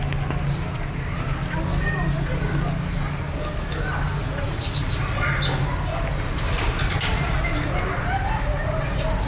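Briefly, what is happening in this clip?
Outdoor animal ambience.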